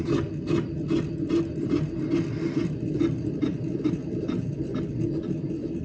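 Hand-gripper test rig being cranked up under load, making an even, rhythmic rasping about two to three strokes a second as the cable draws the gripper's spring closed toward its roughly 76 kg closing force.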